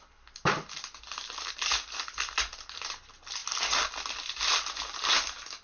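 Foil hockey card pack wrapper being torn open and crinkled by hand: a run of irregular crackling crinkles, the sharpest just under a second in.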